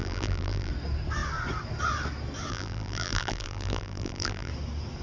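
Crow cawing three times in quick succession, a little over a second in, over a steady low hum.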